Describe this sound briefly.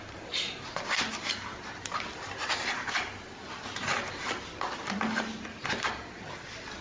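A steel serving spoon scraping and tapping against a foil takeaway box and a ceramic plate while rice is spooned out, with handling of the foil and plastic wrapping.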